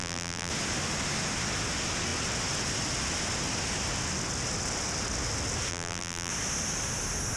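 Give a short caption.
Loud, steady wind roar from the rushing airflow over a camera in wingsuit freefall.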